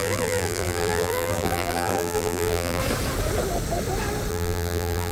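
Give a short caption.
Twin Leopard 4082 1600kv brushless motors of a 34-inch RC hydroplane whining at near full throttle, the pitch rising and falling as the boat laps the pond and turns.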